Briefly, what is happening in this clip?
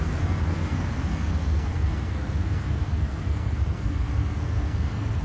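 Hong Kong MTR Kwun Tong Line train pulling out of the station, a loud, steady low rumble that eases off slightly as the train leaves.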